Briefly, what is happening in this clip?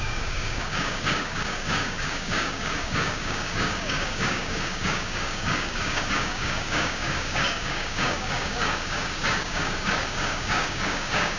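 C11-class steam locomotive under steam in its shed: a continuous hiss of steam with a fast fluttering pulse over a low rumble.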